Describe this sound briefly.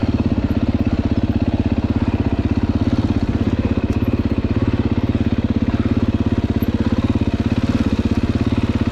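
Dirt bike engine running at a fairly steady speed while riding.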